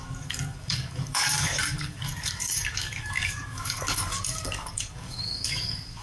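A hand mixing watered rice (pakhala) in a steel bowl: a few short sloshing, squishing sounds and clinks against the metal bowl, the loudest nearly one and a half seconds in.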